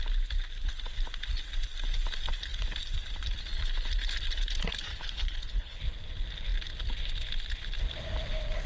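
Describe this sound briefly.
Mountain bike riding fast over a gravel dirt track: tyres crunching on loose stones, with scattered clicks and rattles from the bike over bumps. Wind buffets the bike-mounted camera's microphone as a heavy low rumble.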